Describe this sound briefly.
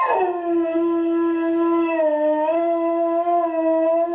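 Alaskan Malamute howling.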